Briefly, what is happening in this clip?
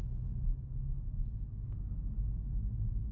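Genesis G70 Shooting Brake's 2.0-litre turbocharged four-cylinder and tyres heard from the cabin while driving: a steady low rumble.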